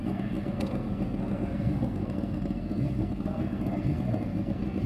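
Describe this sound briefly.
Drag-racing sport motorcycles idling at the starting line.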